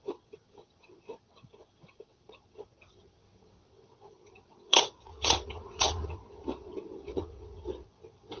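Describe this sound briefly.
Kerupuk crackers being bitten and chewed together with chicken porridge. Several bouts of crisp crunching.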